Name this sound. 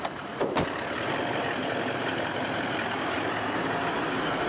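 car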